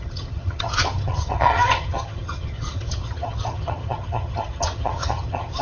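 Chickens clucking in a run of short, repeated notes, with one longer wavering call about one and a half seconds in.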